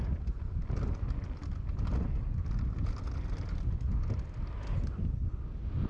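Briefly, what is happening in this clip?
Wind buffeting the microphone of a camera on a mountain bike riding fast down a dirt trail, with the rattle and knocks of the bike and its tyres over bumps.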